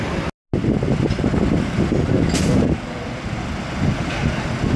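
Crane truck's engine running, with a brief break about half a second in and a short hiss about two and a half seconds in.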